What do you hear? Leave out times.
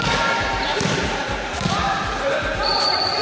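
Basketballs bouncing on a gym floor during dribbling drills, a run of irregular thuds, with players' and coaches' voices going on throughout.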